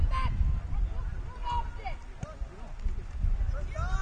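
Distant shouts and calls from players on a soccer pitch: short cries about half a second in, near the middle and again a little later, over a steady low rumble.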